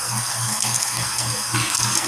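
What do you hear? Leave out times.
Hot cooking oil frying with a steady sizzle, broken by scattered sharp crackles and pops.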